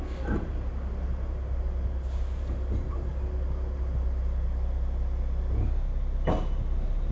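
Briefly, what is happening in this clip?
Logging truck with a pup trailer rolling slowly over a rough dirt road: a steady low diesel engine rumble with knocks and rattles from the truck and trailer over the bumps.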